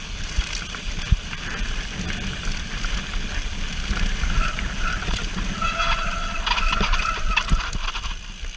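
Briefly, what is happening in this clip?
Mountain bike rolling fast over a rough dirt trail, picked up by a handlebar-mounted action camera: a steady rumble of tyres and wind with frequent rattles and knocks from the bike, and a few brief squeals.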